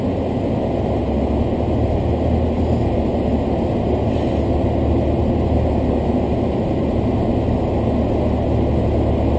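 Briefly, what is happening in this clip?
Car engine and road noise heard from inside the cabin while driving.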